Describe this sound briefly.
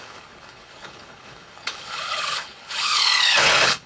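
Cordless DeWalt drill driving screws into a wooden frame.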